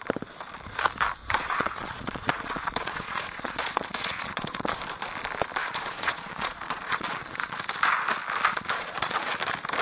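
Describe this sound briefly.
Thin, clear lake ice cracking.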